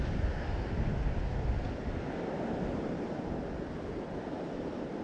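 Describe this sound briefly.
Ocean surf washing on the beach, with wind buffeting the microphone.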